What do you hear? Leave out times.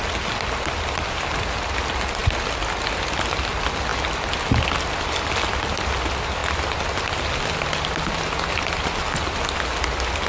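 Steady rain falling in woodland, an even hiss with many sharp single drops striking close by at irregular moments.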